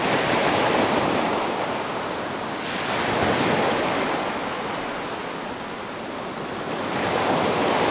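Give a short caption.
Ocean surf breaking and washing up a beach.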